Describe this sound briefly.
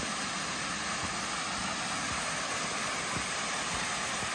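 Rushing water from a mountain waterfall and the rocky stream below it, a steady noise that grows slowly louder.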